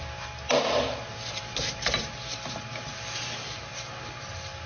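Steel adjustable wrench clanking against the metal fittings of a skid-steer's hydraulic system: one sharp clank with a short ring about half a second in, then a few lighter knocks.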